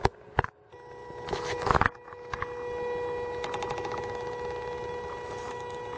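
Extruder stepper motor of an Airtripper V3 Bowden extruder starting up about half a second in and running with a steady whine as its drive gear feeds filament, after two short clicks at the start. A brief louder noise about one and a half seconds in.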